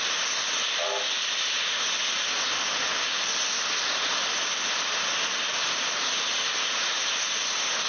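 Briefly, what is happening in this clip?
Steam locomotive No. 6046, a USATC S160 2-8-0, standing and blowing off steam.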